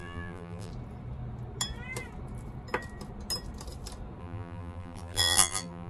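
A hungry cat meows twice, short calls that rise and fall in pitch, as it asks to be fed. A few light knocks follow, and about five and a half seconds in, chopsticks clatter briefly against a ceramic plate and bowl, the loudest sound.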